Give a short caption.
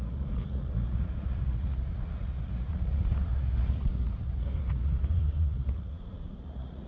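Wind rushing over a camera microphone during tandem paraglider flight.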